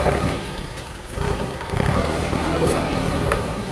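Vehicle engine idling steadily, with people's voices talking faintly over it.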